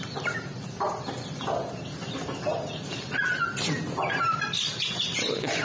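A flock of young hens clucking and chirping in short repeated calls, several of them falling in pitch, while two of the hens fight; a few sharp knocks come about four to five seconds in.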